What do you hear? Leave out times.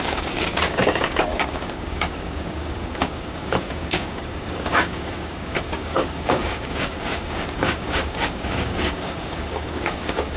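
Light clicks and knocks of parts being handled.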